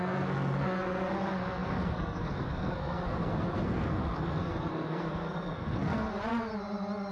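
Brushless motors and propellers of a BayangToys X16 quadcopter running in flight, heard from the action camera mounted on it, with wind rushing over the microphone. The motor pitch wavers and rises briefly about five and a half seconds in.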